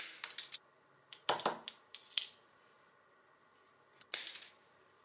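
Diagonal cutters snipping 0.5 mm spring steel wire to length: a few sharp snaps of the jaws shearing the wire, with smaller clicks and taps of tool and wire in between.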